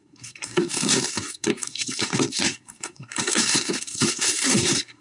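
Plastic packaging crinkling and tearing in quick, irregular crackles as a product is handled and opened.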